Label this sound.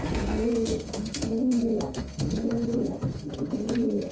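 pigeon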